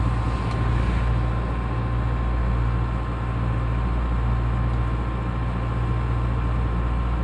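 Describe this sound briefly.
JCB 2DX backhoe loader's diesel engine running steadily as it works a hydraulic earth auger, with a steady whine above the engine note.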